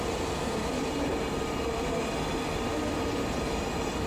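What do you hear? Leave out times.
TGV Duplex double-deck high-speed train rolling slowly through station trackwork, a steady rumble of wheels on rails with a faint continuous hum.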